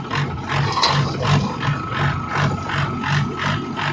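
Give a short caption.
Mahindra 475 DI tractor's diesel engine running while its hydraulic tipping trailer raises and dumps a load of soil.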